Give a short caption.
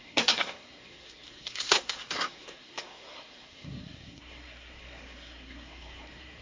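Bamboo floor slats knocking and clattering in irregular strikes as they are pried up and handled.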